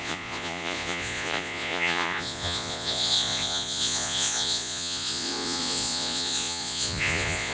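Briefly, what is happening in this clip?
Water running from a hose pipe into a plastic tub while rice is washed by hand, with faint voices in the background.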